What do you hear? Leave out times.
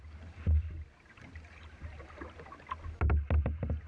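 Paddling a plastic kayak on a river.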